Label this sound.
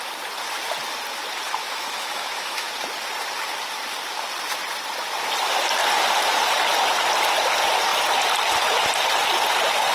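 stream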